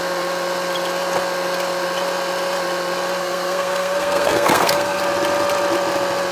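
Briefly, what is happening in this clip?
Massey Ferguson 265 tractor's three-cylinder Perkins diesel running at steady working revs while spraying, with a steady mechanical whine.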